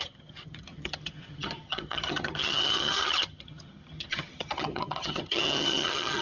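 Cordless drill with a socket spinning caravan wheel nuts off, running in three short bursts of about a second each with a steady whine. Light clicks and rattles of the socket and loose nuts between the runs.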